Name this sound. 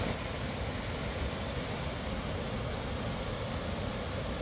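waterfall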